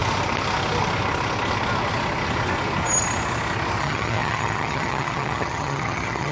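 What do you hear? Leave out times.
Diesel engines of fire trucks running steadily as the trucks roll slowly past in a line.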